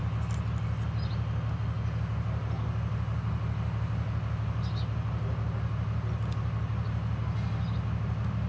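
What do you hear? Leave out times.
A steady low hum runs throughout, with crows cawing now and then and a few light clicks.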